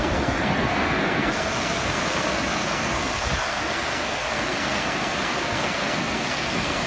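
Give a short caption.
Steady wash of ocean surf breaking on a sandy beach, with wind rumbling on the microphone.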